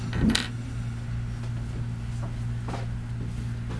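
A few light metallic clinks from a metal sewing-machine binder attachment being handled, the loudest about half a second in, over a steady low hum.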